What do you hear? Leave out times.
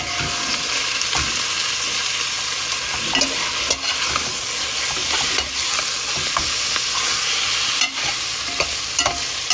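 Salmon pieces, sliced onion and sweet pepper sizzling in hot oil in a metal pot.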